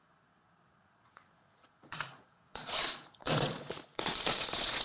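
Plastic shrink wrap being torn and crinkled off a sealed trading card box, in several crackling bursts starting about two seconds in, the last one longer.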